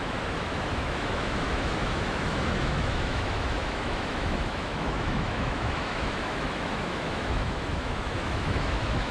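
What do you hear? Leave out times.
Water pouring over a concrete spillway weir and churning in white water below: a steady rushing noise.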